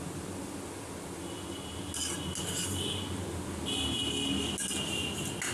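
A metal spoon clinking and scraping against a dish while curd is spooned over chickpeas. A few sharp clinks come in two clusters, the first about halfway through and the second, with the loudest clink, near the end, each with a brief ringing scrape.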